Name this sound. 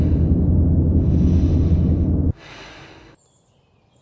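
breathing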